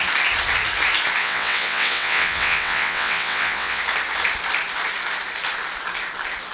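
Congregation applauding, many hands clapping steadily, then dying away near the end.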